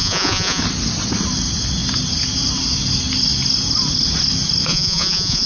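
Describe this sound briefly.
Insect chorus.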